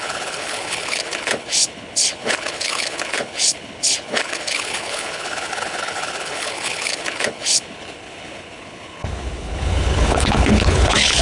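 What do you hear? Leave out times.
A car tyre rolls over objects one after another and crushes them with sharp cracks, pops and crunching of plastic and hard candy.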